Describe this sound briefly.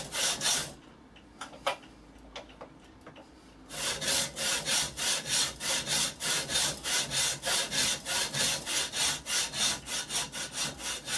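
Fine-toothed frame saw cutting into a block of reddish hardwood in quick, even back-and-forth strokes.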